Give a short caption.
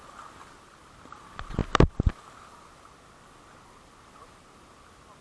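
Light spinning rod and reel handled just after a cast.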